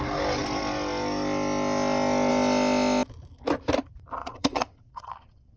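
Coffee machine running with a steady hum for about three seconds, getting slightly louder before cutting off suddenly; a few light clicks and knocks follow.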